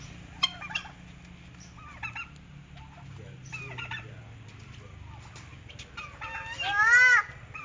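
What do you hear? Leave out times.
Domestic turkeys and guinea fowl calling.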